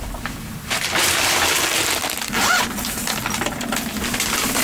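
A knock just after the start, then a plastic tote bag rustling and crinkling for several seconds as it is handled and lifted out of a wooden storage locker.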